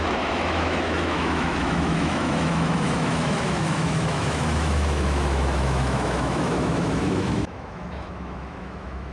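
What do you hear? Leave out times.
The four turboprop engines of a C-130 Hercules military transport at takeoff power, growing louder as it rolls and climbs past.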